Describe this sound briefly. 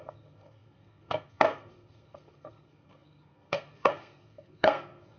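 Wooden rolling pin knocking and clattering on a round wooden rolling board as dough is rolled out.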